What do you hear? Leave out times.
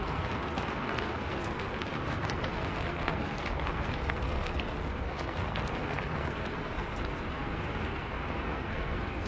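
Rain falling on a rooftop: a faint, steady hiss with many small drop taps scattered through it.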